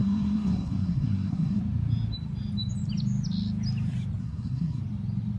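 A small songbird chirping, a quick run of several high notes about two and a half to four seconds in, over a steady low rumble.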